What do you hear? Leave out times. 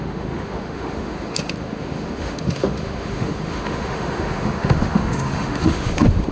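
Steady wind and water noise on a fishing kayak at sea.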